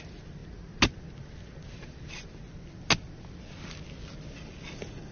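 Metal digging spade chopping into dry soil at the base of a bamboo shoot to cut it free: two sharp strikes about two seconds apart, with fainter scrapes of the blade in the earth.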